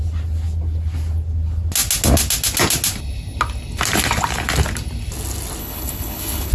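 A steady low hum, then a quick run of rapid clicks about one and a half seconds in, followed by water boiling in a frying pan with sausages in it, with a few light knocks and splashes.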